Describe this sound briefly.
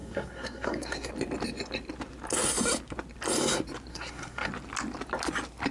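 Close-miked eating of fried rice: wet chewing and mouth clicks, with a wooden spoon scraping a stainless steel pan.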